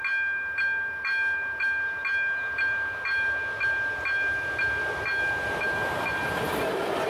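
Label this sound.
crossing bell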